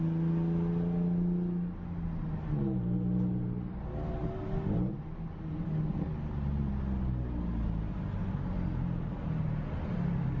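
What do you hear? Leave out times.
Toyota Tacoma X-Runner's V6 running through a Flowmaster Super 10 muffler, heard from inside the cab while driving.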